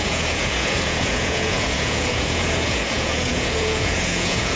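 Thin strips of undercut with garlic and red chillies sizzling steadily in a hot non-stick frying pan while being stirred and scraped with a silicone spatula.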